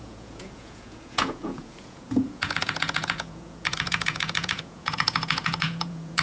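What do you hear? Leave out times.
Fast typing on a mechanical keyboard with lubed Cherry Ergo Clear tactile switches, a stainless steel plate and SA keycaps. The keystrokes come in quick runs, word by word.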